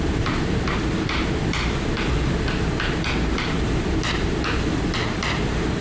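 Chalk tapping and scratching on a blackboard while writing: short sharp strokes, about two to three a second at an uneven pace, over a steady low room hum.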